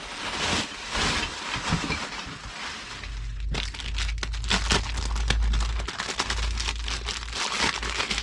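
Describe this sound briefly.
Rubbing and scraping against wood by hand, a long steady stretch of it.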